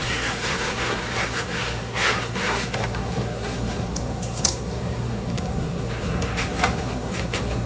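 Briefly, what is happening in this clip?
Scratching and rubbing as hands work carpet and fibre padding around a subwoofer on a car's rear deck board, with scattered sharp clicks and taps, over a steady low hum.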